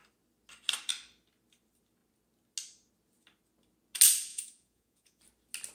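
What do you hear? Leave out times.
Sharp metallic clicks and clacks of an AR-15 rifle being handled and reassembled as a new Strike Industries charging handle is fitted.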